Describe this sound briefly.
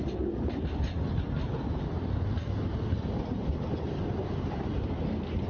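Electric trams running past on street track: a steady rumble of wheels on rail.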